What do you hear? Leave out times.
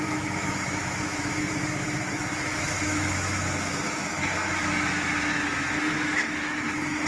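Komatsu hydraulic crawler excavator's diesel engine running steadily while it digs and swings soil.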